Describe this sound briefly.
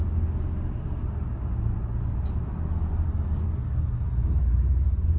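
Steady low rumble of a moving road vehicle's engine and tyre noise, heard from inside the vehicle while it drives through city traffic.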